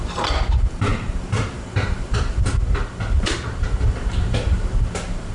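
Sharp clicks and knocks, about a dozen at uneven intervals, as a cup is set on the drip tray of a Nespresso Vertuo coffee machine and its lid is handled shut before brewing. A low steady hum runs underneath.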